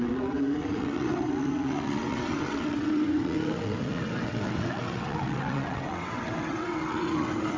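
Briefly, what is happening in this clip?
A pack of AMCA modified race cars with V8 engines racing round a dirt oval, their engines rising and falling in pitch as they go through the turns.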